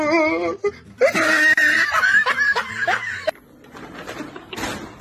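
A person laughing in two stretches over the first three and a half seconds, the pitch wavering up and down.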